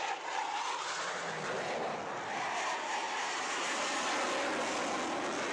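Loud jet noise from a Blue Angels F/A-18 Hornet's twin engines as it pulls up into a steep climb, swelling to its loudest about three and a half seconds in and then easing slightly.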